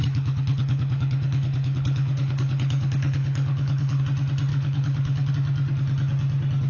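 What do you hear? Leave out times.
Small gasoline engine of a Shriners parade car idling steadily with an even, rapid firing beat.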